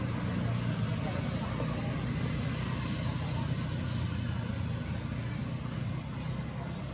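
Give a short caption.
Steady low outdoor rumble, like road traffic.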